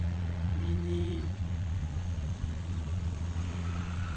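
Classic cars' engines running as they drive slowly past in a line, a steady low rumble. A brief held note sounds about a second in.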